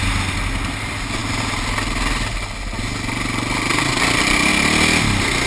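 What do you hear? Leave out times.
Suzuki ATV engine running as the quad is ridden over grass.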